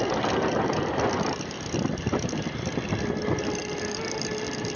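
Motorcycle riding along a street, with wind rushing over the phone's microphone and the engine running underneath; a steady hum comes in about three seconds in.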